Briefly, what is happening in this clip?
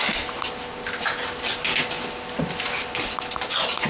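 A dachshund puppy rolling and wriggling on carpet: irregular rubbing and scuffing.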